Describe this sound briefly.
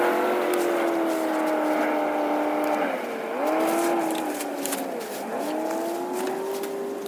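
An engine running steadily.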